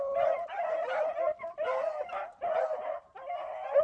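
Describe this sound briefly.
A pack of rabbit hounds baying and yelping without a break, several voices overlapping, as they work a rabbit's scent trail.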